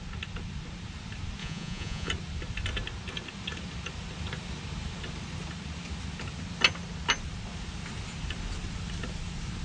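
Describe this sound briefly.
Metal clicks, clinks and knocks of hand tools and hardware being worked at an air-spring mount under a pickup truck.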